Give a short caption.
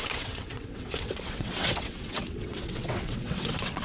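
Dry branches and twigs rustling and crackling as someone pushes through dense dead brush on foot.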